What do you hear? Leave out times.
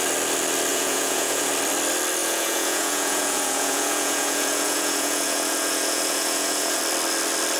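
Rockwell BladeRunner tabletop saw running steadily as its reciprocating jigsaw-type blade, fitted for tile, cuts a curve through ceramic tile.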